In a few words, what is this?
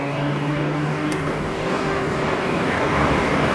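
car engine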